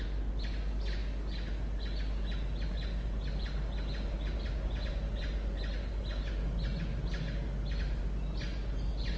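Peregrine falcon chicks peeping: a faint, even string of short high calls, about three a second, over a low steady hum.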